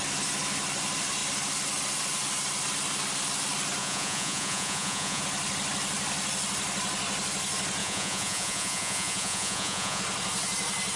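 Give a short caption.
Sawmill band saw running steadily as teak logs are sawn into slabs, a loud constant machine hum.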